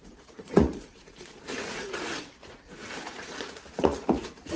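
A gift-wrapped box being handled on a table: a thump about a second in, wrapping paper rustling, then two sharp knocks near the end.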